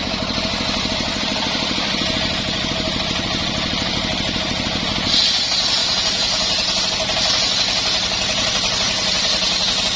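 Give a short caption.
Engine-driven circular sawmill blade running steadily through an old johar hardwood beam, the engine labouring under the cutting load.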